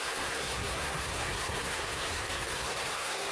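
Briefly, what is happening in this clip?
Shallow rocky stream flowing over stones and through small riffles: a steady rushing and babbling of water.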